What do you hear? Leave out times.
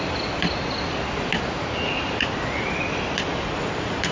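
Machete blade chopping into an upright wooden stick.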